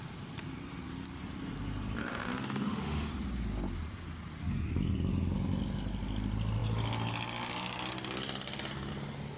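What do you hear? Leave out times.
Motorcycle engine running while riding, with road and wind noise.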